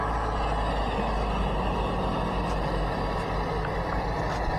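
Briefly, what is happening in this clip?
Small electric motors whirring steadily.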